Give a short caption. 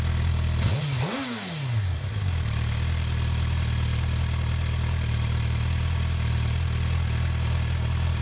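Suzuki GSX-R750's inline-four engine idling steadily through its stock exhaust.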